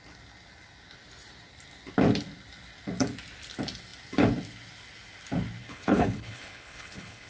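Raw potato slices being dropped one by one into a non-stick frying pan of oil: about five soft taps and light splashes. The oil is not yet hot, so there is barely any sizzle.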